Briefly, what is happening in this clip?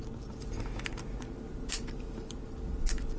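Small hand tools clicking against a kit circuit board and its component leads.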